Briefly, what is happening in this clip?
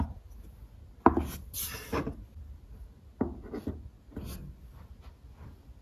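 Small objects being handled and set down on a hard shelf top: a string of light knocks and clicks.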